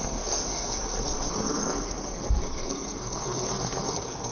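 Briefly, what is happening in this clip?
Model railway steam locomotive, newly repaired and being run in, running on its track.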